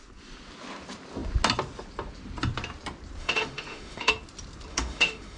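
Scattered clicks, knocks and light metallic clatter from handling the fittings of a boat's bow-mounted electric trolling motor, with a few brief squeaks and a sharp knock near the end.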